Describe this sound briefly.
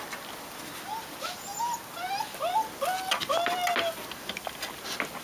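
Leonberger puppies at six weeks.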